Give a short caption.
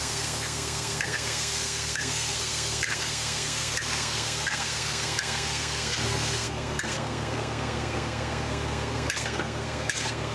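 Noodles and bean sprouts frying in a hot wok: a steady sizzle over the low rush of the gas burner, with a metal spatula scraping and clinking against the wok.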